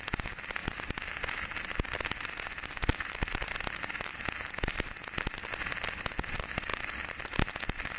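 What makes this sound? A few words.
welder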